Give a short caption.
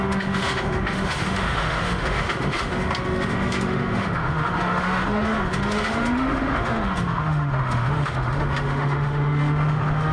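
Rally car engine heard from inside the cabin, pulling hard on a gravel stage: its pitch climbs slowly in each gear and drops at the shifts several times.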